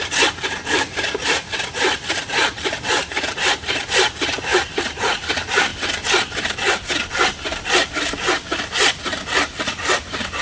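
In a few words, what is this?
bow saw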